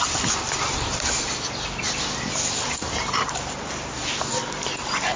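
A Welsh springer spaniel rolling and wriggling on its back in grass: quiet, scattered short rustles and brief dog noises, with no sustained barking.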